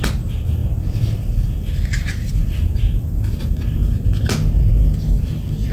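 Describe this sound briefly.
Les Vampires oracle cards being handled one at a time, stiff cards sliding off a stack and set down.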